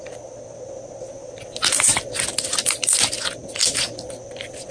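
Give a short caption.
Glossy slime being squeezed and worked by hand.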